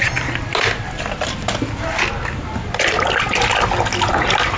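A hand splashing and scrubbing in a plastic basin of muddy water: irregular small splashes and drips, busier from about three seconds in.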